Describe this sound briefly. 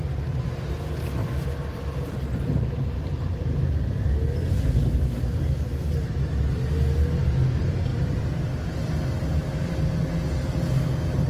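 Steady low rumble of a car driving on a road, with a faint whine that rises and falls in pitch several times as the speed changes.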